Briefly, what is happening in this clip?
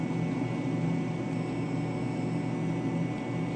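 A steady low machine hum with a faint high tone over it, like a fan or appliance running in a small room. A few faint clicks stand out here and there, as small scissors snip through the leathery shell of a ball python egg.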